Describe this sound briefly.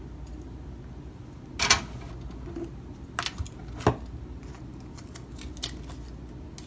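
An oyster knife clicking and scraping against brittle-shelled Virginia Eastern Shore oysters as they are shucked by hand.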